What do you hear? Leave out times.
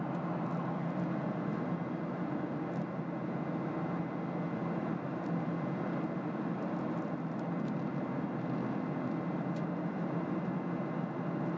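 Steady cabin noise inside a Boeing 737-800 in flight: the even rush of airflow over the fuselage and the drone of its CFM56 turbofan engines, unchanging throughout.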